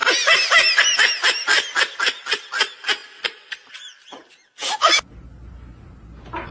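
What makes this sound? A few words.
laughter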